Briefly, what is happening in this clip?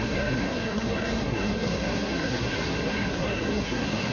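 Freight cars rolling steadily past a grade crossing, their wheels clicking over the rail joints, with a steady high tone running through it.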